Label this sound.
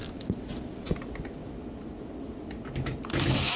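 power screwdriver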